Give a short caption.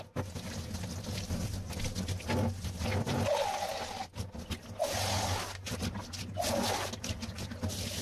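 Cleaning at a stainless steel kitchen sink.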